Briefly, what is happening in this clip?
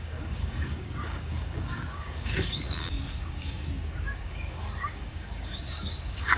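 Outdoor ambience: small birds chirping now and then in short high twitters over a steady low rumble, with a few brief soft knocks.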